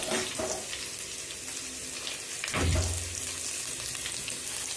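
Chopped garlic, ginger, dried red chillies and curry leaves sizzling in hot coconut oil in a pot, stirred with a steel spoon. A few light scrapes near the start and one sharp knock of the spoon against the pot a little under three seconds in.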